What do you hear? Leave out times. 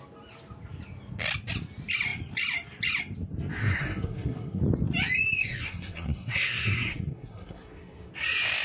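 Parrot squawking: harsh, repeated calls in short clusters with brief pauses between them.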